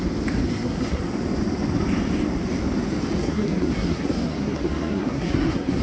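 Steady rumble of a 7.5-inch gauge miniature train rolling along its track, heard from one of the riding cars, with a few faint clicks.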